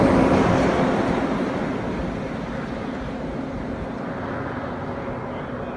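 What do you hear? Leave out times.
A motor vehicle passing at speed.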